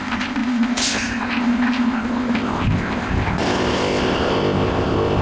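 Fire truck engines running with a steady hum, and a short hiss of air about half a second in. About two-thirds of the way through the sound turns suddenly louder and fuller, a dense rush of engine noise with several steady tones.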